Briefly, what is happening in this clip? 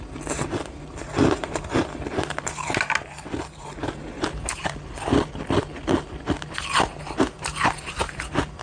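Close-up crunching and chewing of mouthfuls of shaved and crushed ice, with a metal spoon digging into the ice.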